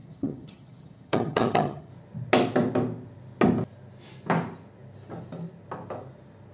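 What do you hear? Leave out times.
Knocks and clatters of metal bar clamps and hand tools being handled against a pine board frame.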